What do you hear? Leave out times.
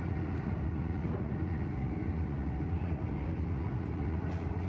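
Steady, loud mechanical drone of a motor or fan: a low hum with several steady tones over it, unchanging throughout.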